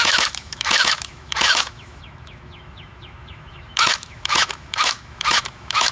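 Battery-powered electric airsoft HK MP7 firing: three short bursts in the first two seconds, then after a pause a run of about seven single shots, about two a second.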